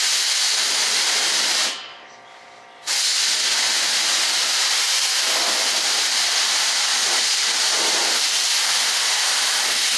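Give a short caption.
Compressed-air spray gun hissing steadily as it sprays primer.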